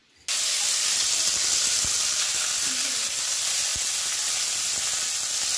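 Chopped vegetables (green beans, carrot and pale strips) frying in hot oil in a wok, a steady sizzle that starts abruptly about half a second in, with a few soft knocks from stirring.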